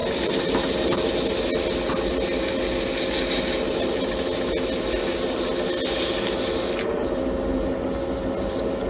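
Wood lathe motor humming steadily at about 870 RPM while a Micro-Mesh abrasive pad rubs against the spinning Alumilite pen blank, giving a steady sanding hiss. The hiss eases about seven seconds in.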